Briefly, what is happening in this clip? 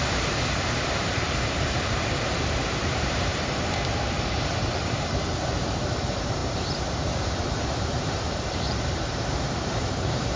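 Canal water pouring down a sloping concrete chute, a steady, unbroken rush of falling water.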